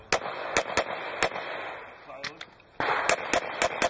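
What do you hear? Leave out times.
Semi-automatic pistol fire in rapid strings of several shots each, separated by short pauses.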